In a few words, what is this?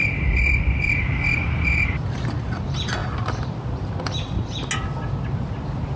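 oil dipstick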